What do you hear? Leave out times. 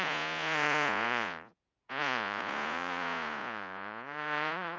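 Farts.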